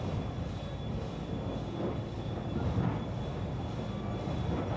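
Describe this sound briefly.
Steam locomotive New Hope Valley #17 pulling a train, heard from a car riding behind it: continuous rumble and rattle of the moving train with irregular knocks and a thin steady high tone.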